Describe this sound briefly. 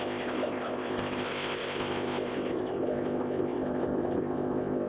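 Jet noise from an Airbus A380's four turbofan engines on low landing approach.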